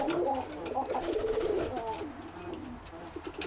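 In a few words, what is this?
pigeon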